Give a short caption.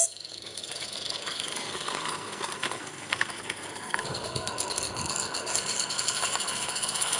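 Steam whistle of a live-steam 16mm-scale garden railway locomotive.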